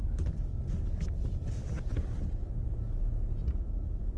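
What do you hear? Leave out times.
Wind rumbling on the microphone inside an open car boot, with a few light clicks and knocks as hands move things about in the boot.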